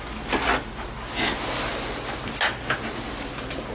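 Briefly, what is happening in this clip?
Sand being scooped out of a plastic bucket and poured into the load bucket hung from a model bridge: irregular knocks and scrapes of the scoop against the plastic buckets, with short rustling pours of sand.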